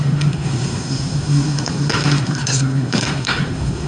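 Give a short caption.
Snap-off utility knife blade slicing thin curls off a bar of soap: a series of short, crisp cutting strokes.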